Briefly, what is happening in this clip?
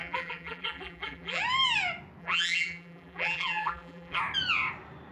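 Indian ringneck parrot calling: a quick run of short chirps.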